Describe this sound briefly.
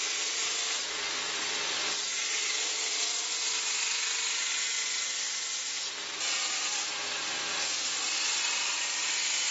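A drill press runs with a countersink bit cutting into holes in a steel saw-blade knife blank.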